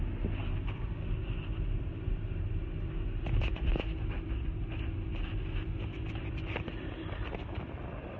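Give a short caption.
Car cabin noise while driving at speed: a steady rumble of engine and tyres on the road, with a few short clicks and knocks from the phone being handled.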